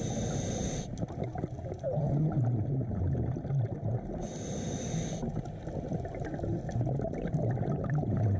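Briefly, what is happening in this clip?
Scuba regulator breathing underwater.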